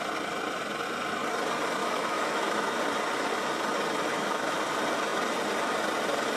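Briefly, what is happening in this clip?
Vintage Primus 96 paraffin pressure stove, dating from about 1936, burning with a steady roar.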